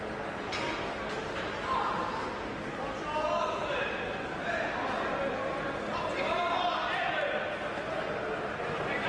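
Overlapping voices of spectators and coaches talking and calling out, echoing in a large sports hall.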